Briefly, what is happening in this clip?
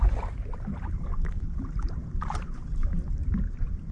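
Low rumble of wind and water around a small boat, with a few scattered knocks.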